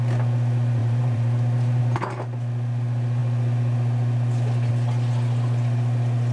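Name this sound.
hum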